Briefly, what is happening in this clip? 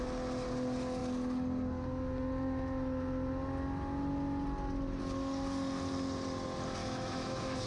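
Manual Ford EL Falcon's SOHC inline-six held at high revs at a nearly steady pitch through a long burnout, the rear tyre spinning and squealing on the bitumen.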